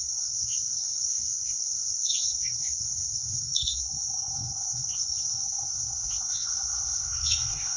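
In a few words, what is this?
insects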